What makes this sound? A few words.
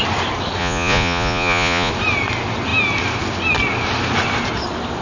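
outdoor ambience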